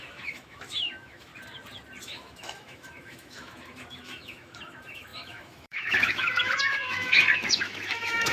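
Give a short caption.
A flock of desi chickens clucking and calling.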